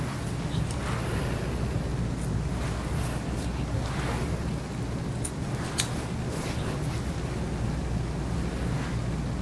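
Grooming shears snipping a Yorkshire Terrier's face hair in scattered single snips, over a steady low hum.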